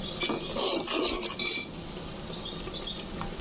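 Metal spoon scraping and clinking against an aluminium pot as salt is stirred into frying onion-garlic paste, in a cluster of scrapes from about half a second to one and a half seconds in. A low sizzle of the frying paste runs underneath.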